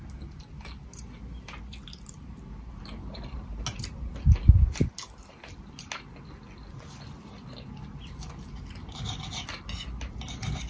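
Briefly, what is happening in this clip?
Eating a roast dinner with a knife and fork: cutlery clinking and scraping on the plate as food is cut, with chewing.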